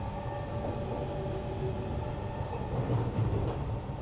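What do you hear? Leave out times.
Kawasaki Heavy Industries C151 metro car running on the line, heard from inside the carriage, which sits over a strong-sounding motor. Its GTO-VVVF traction motors whine in slow gliding tones over a steady wheel and track rumble.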